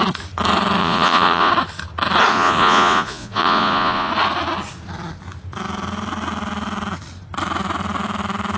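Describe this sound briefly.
Chihuahua growling over a stuffed toy it is tugging at, in long steady growls broken by brief pauses.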